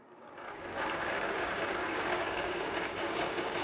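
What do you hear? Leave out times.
Benchtop drill press switched on with a few clicks.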